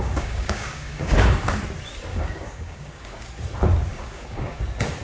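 Irregular thuds and knocks from two boxers sparring in a ring: feet shuffling and stamping on the canvas and padded gloves landing. The loudest thump comes about a second in.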